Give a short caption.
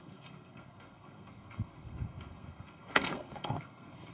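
Small tools and phone parts being handled on a wooden workbench.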